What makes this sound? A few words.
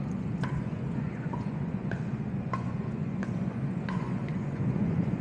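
pickleball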